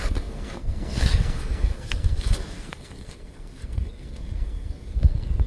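Footsteps and rustling handling noise, with irregular low rumbling of wind on the microphone.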